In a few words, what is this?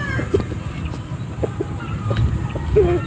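rooster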